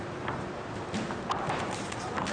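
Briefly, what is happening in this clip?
Boxing-arena crowd.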